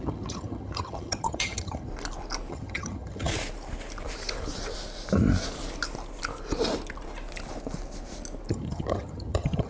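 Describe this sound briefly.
Close-miked mouth sounds of eating abalone and spicy instant noodles: steady wet chewing and biting with many small clicks.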